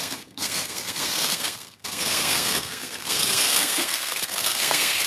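Crumpled silver foil packing being handled and pulled apart by hand, crinkling in long stretches with two brief pauses early on.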